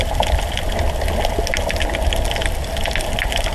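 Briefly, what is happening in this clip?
Underwater sound picked up through a GoPro's waterproof housing.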